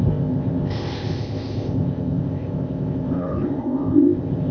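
A woman sniffs hard through her nose for about a second, then lets out a short rising whimper, over a steady low hum.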